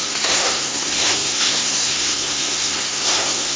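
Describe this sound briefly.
Fried rice sizzling on a hot flat-top griddle as it is turned with two metal spatulas. The spatulas scrape and clack on the griddle plate several times.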